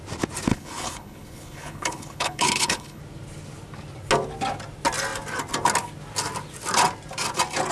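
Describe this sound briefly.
Steel mould for hollow concrete blocks clanking and scraping as it is handled over fresh blocks: an irregular run of sharp metallic knocks and scrapes.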